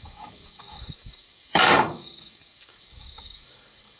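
A single sharp knock about two seconds in, dying away within half a second, made while a screwdriver and wires are being handled at a starter panel on a wooden board. Crickets chirp steadily in the background.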